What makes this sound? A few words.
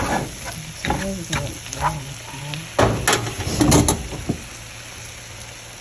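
frying pan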